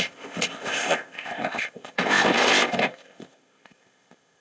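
Handling noise from a hand gripping and moving a tablet recording itself: rubbing and scraping against the device near its microphone, with a few knocks and a louder scrape lasting under a second about two seconds in, then only small ticks.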